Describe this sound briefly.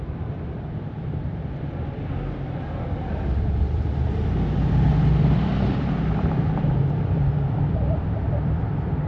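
City street traffic noise, a steady low rumble.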